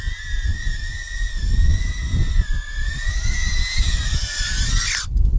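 High-pitched whine of a tiny whoop drone's brushless motors and propellers, wavering in pitch with the throttle and stopping abruptly about five seconds in, as when the motors are cut. Wind buffets the microphone with a low rumble throughout.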